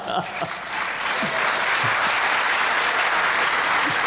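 Congregation applauding steadily, with laughter in the first moment.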